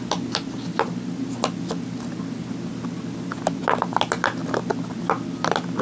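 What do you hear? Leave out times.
Round rainbow silicone pop-it fidget toy having its bubbles pressed in by fingers: quick runs of soft pops.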